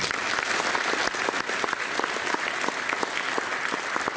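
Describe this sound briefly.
Audience applauding.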